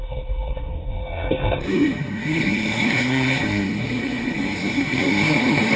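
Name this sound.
truck engine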